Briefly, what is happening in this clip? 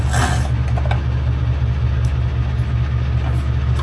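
A steady low hum, with a few light clicks and taps of small plastic toy-kitchen pieces being handled.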